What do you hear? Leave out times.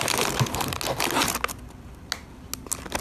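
Rustling and crinkling of crumpled kraft packing paper and cardboard as a delivery box is unpacked.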